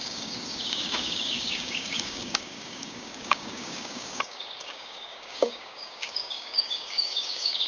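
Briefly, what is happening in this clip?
Songbirds singing in woodland.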